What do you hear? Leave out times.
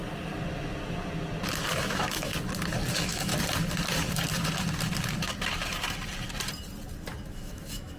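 Close-up kitchen handling sounds.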